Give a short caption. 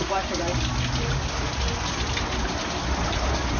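Steady splashing hiss of water running into a small stone-edged garden pond, with faint voices in the background.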